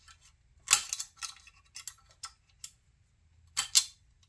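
Flat-blade screwdriver prying at a clip that holds power MOSFETs against the metal chassis, giving light scrapes and ticks with sharp metallic clicks about a second in and twice near the end.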